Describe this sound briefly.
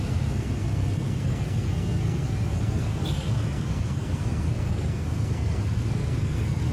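Steady rumble of street traffic, motorcycles and cars passing on a busy road.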